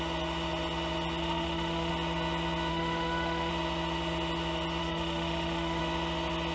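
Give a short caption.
Flatbed tow truck's engine and hydraulics running steadily while the bed is tilted and slid back.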